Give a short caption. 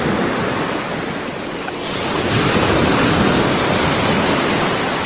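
Gentle sea waves breaking around rocks and washing up a sand-and-pebble shore. There are four swells of surf, each rising and fading back into the hiss of the water.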